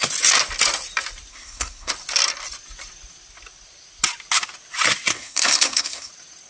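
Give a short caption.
Sharp knocks and cracks of bamboo being chopped and split.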